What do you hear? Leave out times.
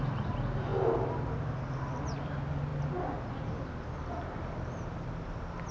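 Outdoor ambience with scattered short, high, falling bird chirps.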